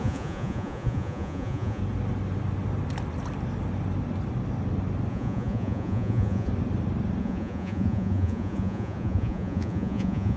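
An engine runs steadily with a low hum. Near the end, a tarpon strikes a fish carcass at the water's surface with one short, loud splash.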